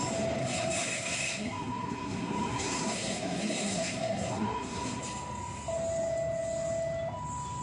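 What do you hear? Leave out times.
Stainless-steel passenger coaches of a train rolling past close by, with steady wheel rumble and occasional knocks on the rails.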